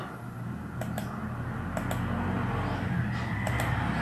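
Computer mouse clicking, a few scattered light clicks over a steady low hum.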